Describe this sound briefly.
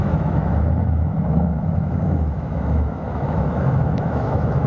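Modified off-road 4x4 engines revving hard as the vehicles churn through a slushy mud-and-water pit. The revs keep rising and falling.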